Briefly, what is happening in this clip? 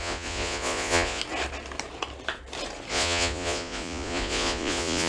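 Brown kraft packing paper being crumpled and stuffed into a cardboard shipping box: an irregular run of crinkles and rustles.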